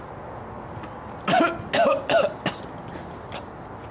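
A man coughing in a quick run of four hard coughs starting about one and a half seconds in, after drawing on a cigarette: coughing on the inhaled smoke.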